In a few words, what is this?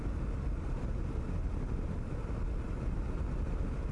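motorcycle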